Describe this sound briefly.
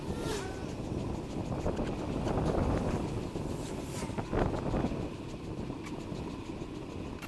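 Traffic and riding noise from a moving bicycle: a steady rumble of wind and road.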